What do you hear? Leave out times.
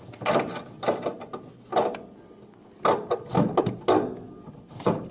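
Scattered clicks, knocks and rattles of hands working on furnace parts and wiring.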